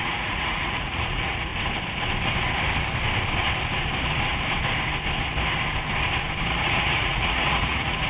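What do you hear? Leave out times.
Motorcycle cruising at highway speed: a steady loud wind rush over the microphone with the engine's low hum underneath.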